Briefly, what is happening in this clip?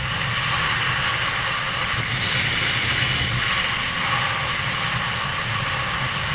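Wind rushing over a helmet camera's microphone during a parachute descent.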